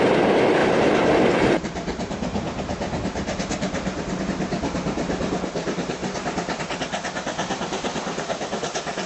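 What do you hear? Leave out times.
Model railway goods trains running over the track: rapid, regular clicking of wheels over rail joints with a steady rattle of the wagons.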